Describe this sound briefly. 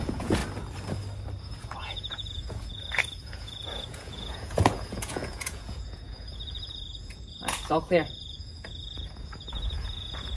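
Crickets chirping in a steady, pulsing high trill, with footsteps on a path as soldiers walk through it.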